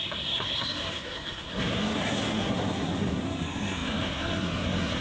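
A vehicle horn toots briefly at the start, followed by a few sharp clicks. About one and a half seconds in, a steady engine and road rumble rises, heard from inside the moving bus's cab.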